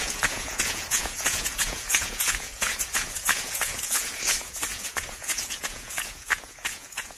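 Running footsteps on a leaf-covered dirt forest trail, about three strides a second, fading out toward the end.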